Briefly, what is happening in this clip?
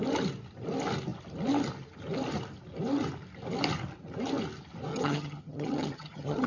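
Brastemp BWH15 top-load washing machine agitating a load of jeans and sweatshirts in soapy water.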